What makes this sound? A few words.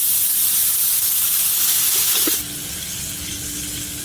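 sizzling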